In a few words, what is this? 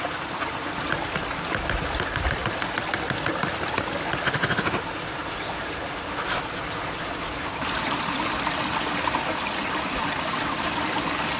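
cooking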